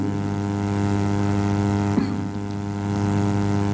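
Loud, steady electrical mains hum with many evenly spaced overtones, unchanging throughout, with a single short click about two seconds in.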